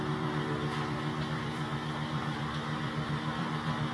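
Electric guitar rig humming while the strings are silent: a low, steady electrical buzz with faint hiss.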